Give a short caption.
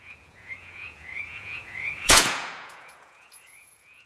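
Two 9mm pistol shots firing powder-coated cast-lead reloads.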